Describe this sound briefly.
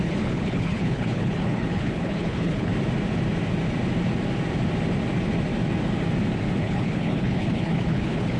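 Helicopter engine and rotor running steadily in flight, heard inside the cabin as a loud, even drone.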